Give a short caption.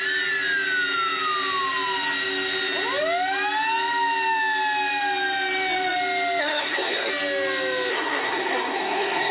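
Fire engine siren heard over the steady high whine of a DJI Avata FPV drone's propellers close to the microphone.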